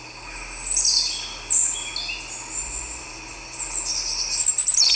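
Birds chirping in the background: a few high calls, some of them gliding downward.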